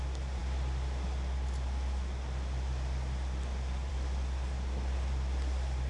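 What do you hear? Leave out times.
Small boat's engine running steadily underway, a loud low drone.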